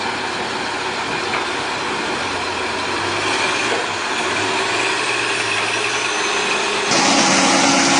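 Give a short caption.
Diesel engine of a heavy log truck running steadily as it pulls slowly under load.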